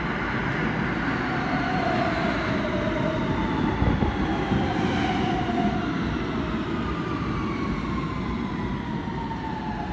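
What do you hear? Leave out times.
R160B subway train pulling in and braking: a heavy rumble of wheels on rail, with the electric traction motors' whine sliding steadily down in pitch as the train slows.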